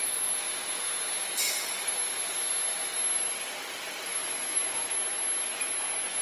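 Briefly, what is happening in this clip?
Small benchtop metal lathe running under a cut, the tool turning down a spinning metal workpiece and throwing off curling chips.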